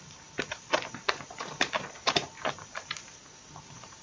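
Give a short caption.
Wet bar of conifer soap being rubbed and squeezed between soapy hands in a bowl of lather.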